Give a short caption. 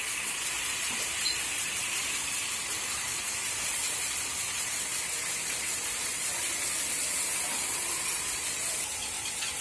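Belt-driven metal-spinning lathes running steadily, with hand tools scraping against spinning aluminium pots as they are formed. A few short, sharp metallic scrapes stand out.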